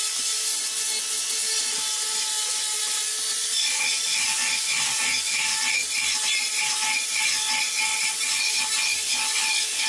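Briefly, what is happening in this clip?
Foredom flex-shaft rotary tool running with a steady whine as its Saburrtooth carbide burr grinds into catalpa wood.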